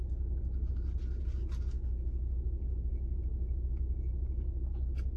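Steady low hum inside a parked car's cabin, with a few faint clicks and rustles as a man chews a breakfast sandwich held in its paper wrapper.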